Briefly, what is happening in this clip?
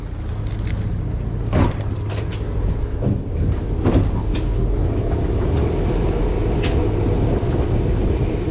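Steady low drone of a fishing boat's engine running, with a few scattered knocks and clicks on deck.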